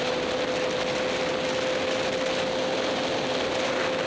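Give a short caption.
2008 Yamaha R6's inline-four engine at steady highway cruise.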